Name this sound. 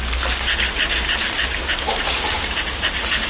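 puppies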